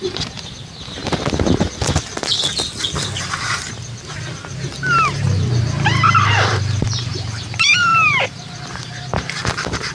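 Young kittens mewing: several short, high cries that rise and then fall in pitch, mostly in the second half, with a few sharp knocks among them, the loudest about six and a half seconds in.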